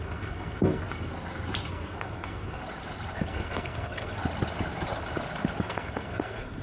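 A plastic jelly cutter slicing through a wet block of muk (Korean starch jelly) and knocking on a plastic cutting board: one firm knock about half a second in, then a run of light taps and wet clicks in the second half.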